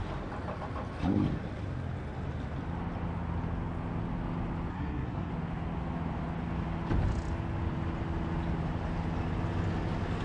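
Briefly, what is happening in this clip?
Boat motor idling steadily as the skiff comes alongside the dock.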